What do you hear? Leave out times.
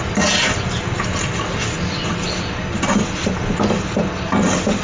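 A wire-mesh skimmer scraping and clinking against a kadhai as peanuts are stirred through hot salt to dry-roast them on a slow flame.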